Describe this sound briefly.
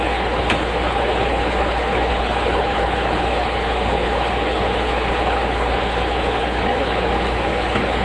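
Steady whir of electric cooling fans, with one constant mid-pitched tone. There are a few faint clicks as computer hardware and cables are handled.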